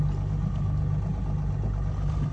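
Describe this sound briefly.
Boat engine idling with a steady low hum and a faint whine above it.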